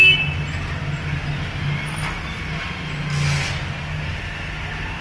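A disposable pocket lighter struck once, a short sharp click and rasp as it catches, then its flame held against the wire's PVC insulation. A low steady hum runs underneath, with a brief hiss about three and a half seconds in.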